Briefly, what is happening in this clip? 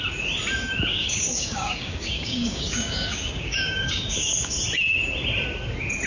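Several songbirds singing at once in woodland, faint: overlapping phrases of high chirps and whistles.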